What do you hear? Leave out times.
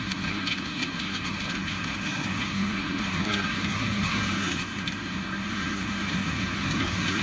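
Tractor engine running steadily at working speed, driving a flail mulcher whose spinning flails shred weeds and pumpkin vines with a constant hum and a dense chopping, crunching noise.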